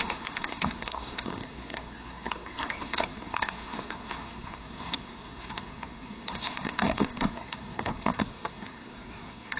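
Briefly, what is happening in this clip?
Irregular crackling and clicking of leaves and twigs close to the microphone, in several bursts with quieter gaps between, as the camera and rifle are shifted about inside a hedge.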